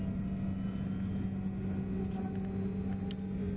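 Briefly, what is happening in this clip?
Trolleybus running, heard on board: a steady electrical hum under constant road noise, with the motor's whine gliding up and down in pitch as it speeds up and slows.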